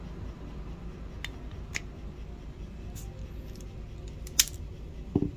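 Irwin Vise-Grip self-adjusting wire stripper stripping insulation from several flat wires at once: a few light clicks, then one sharp snap of the mechanism about two-thirds through, followed by a couple of softer knocks.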